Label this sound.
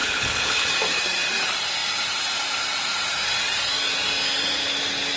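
dog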